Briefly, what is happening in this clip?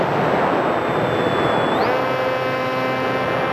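Electric motor and propeller of a Sky Surfer RC glider whining steadily over heavy wind rush on the onboard camera's microphone.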